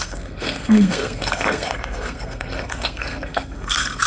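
Close-miked mouth sounds of eating a snack: chewing and lip smacks, with sharp clicks at the start and near the end and a short low hum about a second in.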